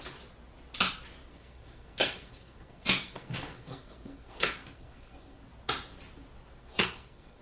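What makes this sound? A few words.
card cases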